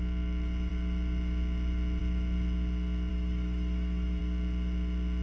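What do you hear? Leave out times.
Steady electrical mains hum with a buzz of many overtones.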